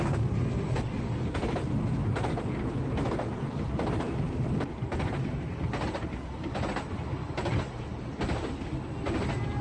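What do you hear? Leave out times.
Narrow-gauge railway carriage running along the track, heard from inside.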